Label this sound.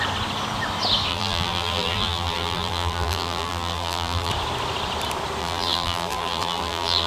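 birds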